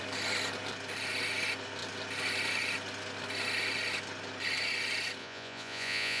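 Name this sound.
wood lathe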